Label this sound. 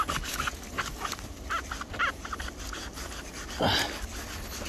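vocal cries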